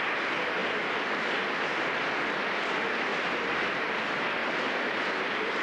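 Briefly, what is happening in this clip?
Concert audience applauding, a steady dense clapping that holds at one level throughout.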